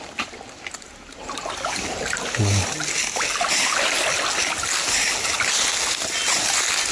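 Shallow muddy stream water splashing and sloshing as a person wades through it and gropes under the surface by hand, quiet at first and growing into steady, busy splashing from about two seconds in.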